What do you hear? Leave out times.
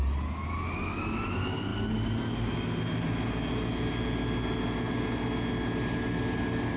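Isuzu FVR fire truck's diesel engine driving its fire pump while the roof monitor throws a water jet.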